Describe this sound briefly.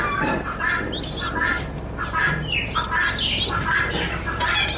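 Caged birds chirping and squawking.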